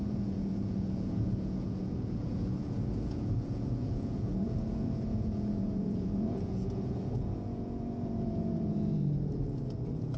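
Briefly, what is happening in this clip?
Volkswagen Golf 7 R's turbocharged 2.0-litre four-cylinder heard from inside the cabin at track speed.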